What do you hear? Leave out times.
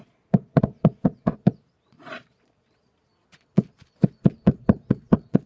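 Cleaver chopping herbs, onion and minced chicken on a wooden cutting board.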